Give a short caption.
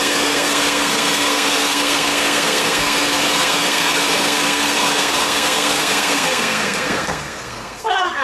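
A loud, steady electric appliance motor running with a constant low hum.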